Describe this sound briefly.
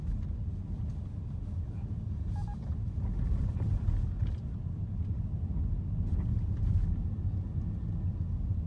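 Steady low rumble of a car in motion, road and engine noise heard inside the cabin.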